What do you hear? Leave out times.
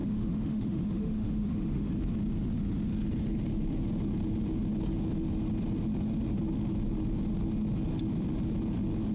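Cabin noise of an Emirates Airbus A380 taxiing after landing: a steady low engine and air-system hum with a constant rushing haze.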